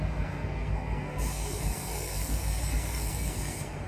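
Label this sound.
truck crane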